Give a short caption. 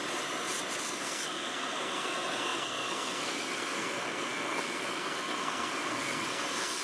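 Vacuum cleaner running steadily, its nozzle sucking caked dust out of the inside of a desktop computer case.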